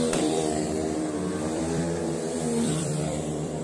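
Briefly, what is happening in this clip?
Racing motorcycle engines passing one after another, revving up and down as they go through the gears.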